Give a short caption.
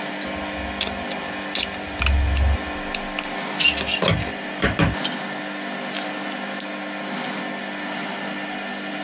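Small hammer tapping a piece of aluminium can sheet against a rounded steel form.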